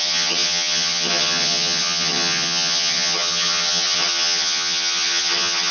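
Vibratory bowl feeder running, a steady hum under a dense metallic rattle of steel bike-chain pins jostling along the bowl's track and into the feed tubes, with many small clinks. It cuts off suddenly near the end.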